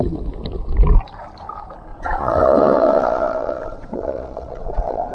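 Muffled low rumbling and clicking of water heard by a submerged camera, cutting off abruptly about half a second in as it comes out of the water. Then small waves wash up a sand beach, swelling and easing.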